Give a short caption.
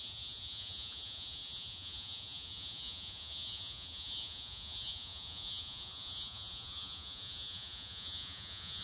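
A steady, high-pitched chorus of insects, a dense pulsing buzz that does not let up.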